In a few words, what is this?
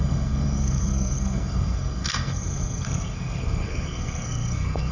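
dog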